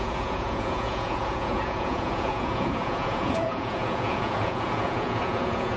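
BR Class 14 diesel-hydraulic locomotive, with its Paxman Ventura V6 diesel engine, running steadily as it moves slowly past close by, with a short click about three and a half seconds in.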